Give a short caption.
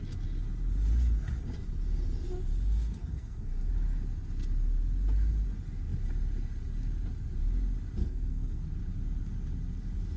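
Jeep Wrangler JL Rubicon running at low speed on an off-road trail, a heavy, uneven low rumble throughout.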